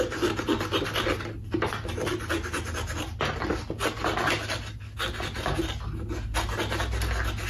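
Small scissors cutting through construction paper: repeated short snips, with the sheet rustling as it is turned.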